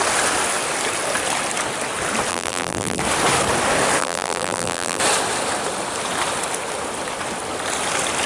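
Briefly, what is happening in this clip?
Small waves washing and splashing against rocky shoreline boulders, with wind buffeting the microphone.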